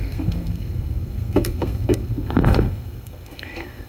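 Small clicks and one louder knock a little past halfway, from fingers working the flex-cable connector on an LCD TV's panel source board.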